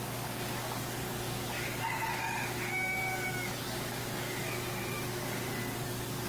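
A rooster crowing once, a drawn-out crow from about one and a half seconds in to about three and a half seconds in, over a steady low hum.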